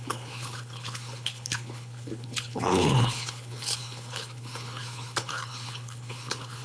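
A man chewing pizza crust with his mouth close to the microphone: a run of small crunching and smacking clicks, with a brief vocal sound about two and a half seconds in.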